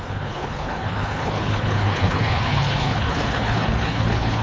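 Steady low outdoor rumble with a deep hum that swells near the end.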